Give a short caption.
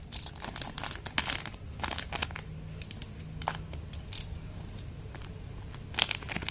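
Thin clear plastic packet crinkling and crackling in the hands as it is cut open and pulled apart, a long run of sharp irregular crackles.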